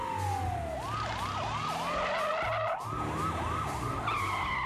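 Police siren: a tone falling in pitch through the first second, then a fast up-and-down wail for about three seconds, then falling again near the end, over a low steady hum.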